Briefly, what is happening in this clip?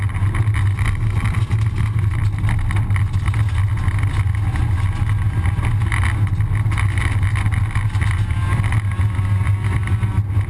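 Rally car engine heard from inside the cabin at speed, its revs rising and falling over steady road and gravel noise.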